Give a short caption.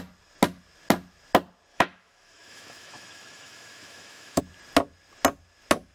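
Claw hammer driving nails into rough-sawn wooden floor planks.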